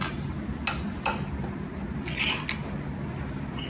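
Hex screwdriver clicking and scraping against the metal front bolts of a 3D printer as they are unscrewed: a handful of sharp little clicks, the loudest about a second in.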